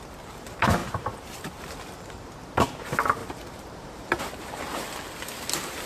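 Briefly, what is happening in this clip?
Dead wooden poles, the shelter's old roof supports, knocking and clattering against each other as they are pulled out and stacked: a handful of sharp, irregular wooden knocks.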